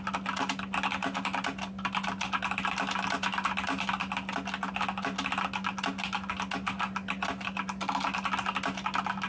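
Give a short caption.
Fast typing on a Corsair K70 RGB Rapidfire mechanical keyboard with Cherry MX Speed Silver linear switches: a dense, continuous clatter of keystrokes, broken by a few brief pauses.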